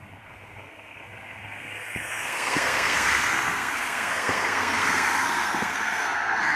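Road traffic passing close by: the tyre and engine noise of cars swells about one and a half seconds in and stays loud. A few faint thumps of distant fireworks sound underneath.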